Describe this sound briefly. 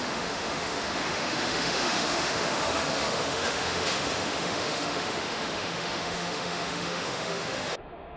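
Road traffic noise: a steady rumble of vehicle engines and tyres.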